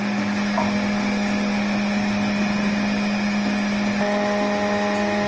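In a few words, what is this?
juicer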